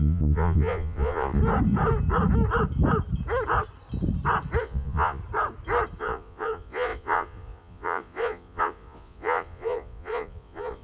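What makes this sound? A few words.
dog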